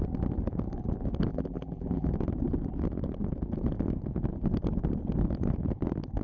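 Wind rumbling on the microphone while riding a bike on a trail, with frequent small clicks and rattles throughout.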